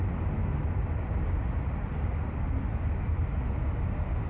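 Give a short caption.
Steady low rumble of a moving vehicle.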